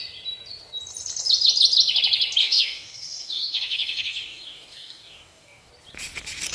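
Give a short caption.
Small birds chirping in repeated high, rapid trilled bursts, with a few light clicks between them.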